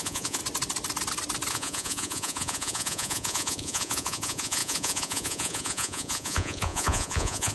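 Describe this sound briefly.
Brown sugar shaken from a spice shaker onto a venison roast and rubbed in by a gloved hand against the meat in a metal pan: a steady, fine scratchy rubbing.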